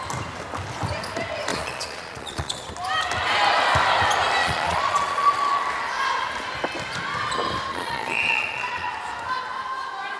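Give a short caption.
Indoor netball court sounds: trainers squeaking and feet and the ball thudding on the wooden floor, with players' calls and crowd voices echoing in the hall.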